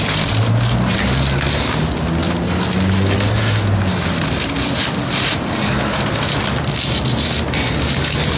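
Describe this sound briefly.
A thick stack of paper crackling and tearing as it is bent back and forth in the hands.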